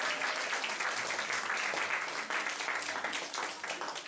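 Audience of schoolchildren applauding, many hands clapping together, thinning and fading out near the end.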